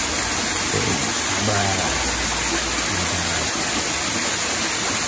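Steady rush of water from a small stream running over rocks, with a faint voice speaking briefly twice in the background.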